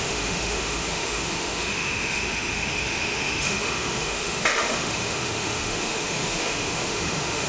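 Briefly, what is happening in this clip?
Steady machine noise of a busy motorcycle workshop.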